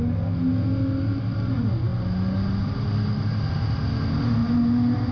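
Nissan GT-R R35's twin-turbo V6 at full throttle, heard from inside the cabin, pulling hard with an upshift about one and a half seconds in, after which the engine note climbs again.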